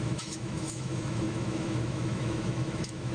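A metal spatula stirring chopped young jackfruit in a stainless steel pot, clinking against the pot a couple of times, over a loud steady machine hum.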